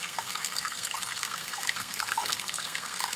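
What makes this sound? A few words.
water tap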